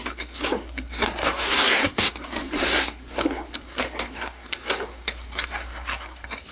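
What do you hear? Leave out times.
Close-miked chewing and crunching of a napa cabbage leaf wrapped around raw butterfish sashimi: wet, crisp crackles throughout.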